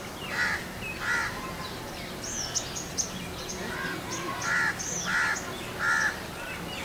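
Birds calling among park trees: a series of short, harsh repeated calls, about seven of them, with higher chirps scattered in between, over a steady low background hum.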